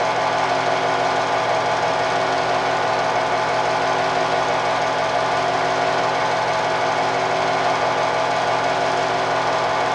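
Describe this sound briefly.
Film projector running: a steady, rapid mechanical clatter with a constant hum that does not change.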